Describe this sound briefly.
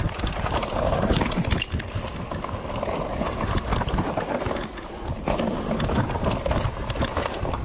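Mountain bike riding fast down a dirt forest trail, with wind rushing over the microphone, tyres crunching on the dirt and the bike rattling and knocking over bumps.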